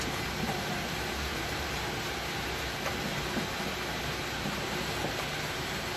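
Dewatering screw press running with a steady mechanical hum and low drone as it pushes out its dewatered cake of press mud and kitchen waste.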